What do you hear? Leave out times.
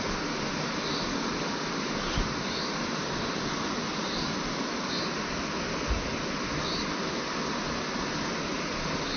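Steady rushing noise.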